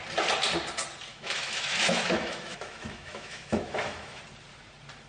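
Household handling noises while food is packed into a hard plastic cooler: irregular knocks and clatter of items being picked up and set down, with rustling of packaging. A sharp knock a little under four seconds in is the loudest.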